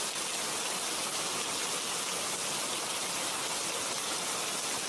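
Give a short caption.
Steady rain falling: an even hiss of many drops.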